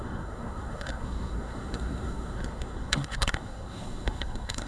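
Car driving: a steady low engine and road rumble, with a few sharp clicks about three seconds in and again near the end.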